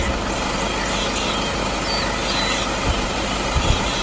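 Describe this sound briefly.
Steady low hum and hiss of outdoor background sound.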